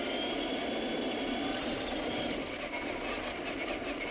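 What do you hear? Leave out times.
Traxxas Rustler 4x4 RC car's electric motor and gear drivetrain whining, heard from a camera on the car.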